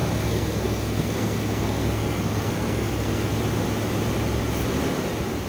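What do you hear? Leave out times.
Small-block 350 V8 of a 1979 Chevrolet Corvette running at a steady fast idle while still warming up, before the idle has settled down.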